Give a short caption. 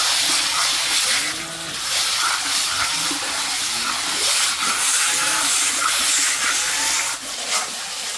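Trowel and hand float scraping and rubbing wet cement render onto a brick stove.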